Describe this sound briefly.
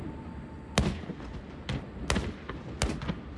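Aerial firework shells bursting.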